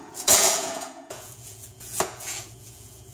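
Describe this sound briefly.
Large kitchen knife cutting a green apple on a plastic cutting board.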